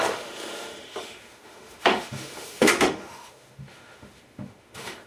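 A few loud, short scrapes and knocks of hands and cable working at a hole cut in drywall, as electrical wire is handled and pulled through the ceiling opening.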